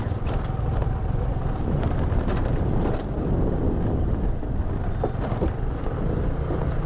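Motor scooter riding along a rough gravel track: a steady low engine and road rumble, with scattered short clicks and knocks from stones and bumps under the wheels.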